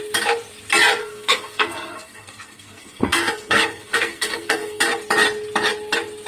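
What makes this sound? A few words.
wok stirring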